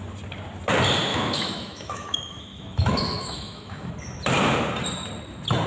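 Badminton doubles rally: sharp racket hits on the shuttlecock every second or two, echoing in a large hall, with sports shoes squeaking on the court between the hits.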